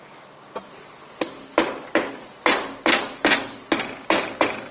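A series of sharp clicks, about two or three a second, starting about one and a half seconds in, each with a short ringing tail.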